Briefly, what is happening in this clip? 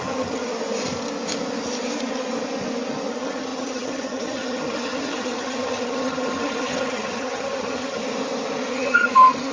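A colony of Asian honeybees (Apis cerana) buzzing steadily at its nest while the comb is taken by hand.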